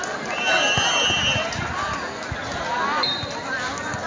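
Spectators' voices chattering around an outdoor volleyball court. A referee's whistle blows one steady, high blast of about a second, starting about half a second in, and a brief higher peep sounds near the end.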